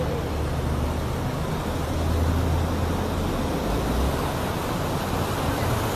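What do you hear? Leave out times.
Vehicles driving slowly through a flooded street.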